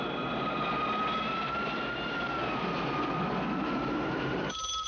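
Jet aircraft engine whine over a steady rushing noise, its pitch drifting slightly. Near the end it cuts off suddenly and a telephone starts ringing.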